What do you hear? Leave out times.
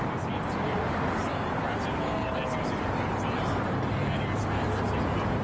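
Busy street din: indistinct voices talking over a steady hum of road traffic, with no single sound standing out.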